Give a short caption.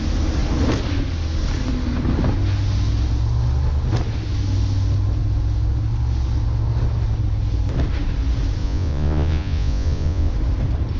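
Bass boat running across open water at speed: a steady outboard motor drone mixed with wind buffeting the microphone and occasional thumps of the hull hitting the chop.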